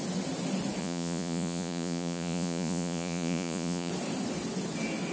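Steady mechanical hum and hiss from a CNC milling machine and the machine shop around it, with a faint high whine briefly about two and a half seconds in and again near the end.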